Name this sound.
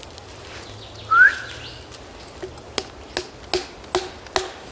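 log splitting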